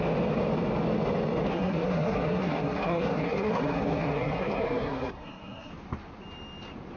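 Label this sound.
truck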